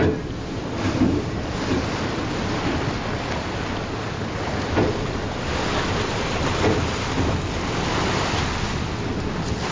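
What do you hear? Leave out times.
Wind buffeting the microphone and water rushing past the hull of a passenger ferry under way, with the ferry's engine running steadily underneath and a few short bumps.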